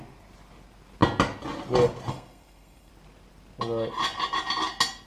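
A pointed tool scraping and knocking welding spatter balls off a welded metal mold: a couple of sharp metal knocks a little over a second in, then quick repeated scraping from about four seconds in.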